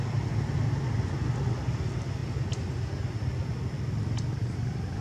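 Steady low outdoor rumble, with a faint steady high tone above it. Two brief high chirps come about halfway through and again near the end.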